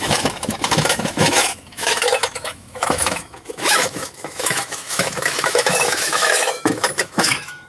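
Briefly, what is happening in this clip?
Stacked stainless steel sierra cups being handled and set down on a wooden tabletop: irregular metal clinks and clatter, with stretches of rubbing.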